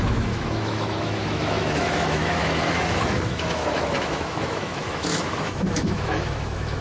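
Trabant 601 Kübel's two-stroke, two-cylinder engine running as the car drives, with two sharp knocks close together about six seconds in.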